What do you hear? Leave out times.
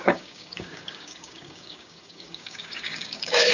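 Butter melting in a cast iron skillet with diced onions in it, faintly sizzling and spitting.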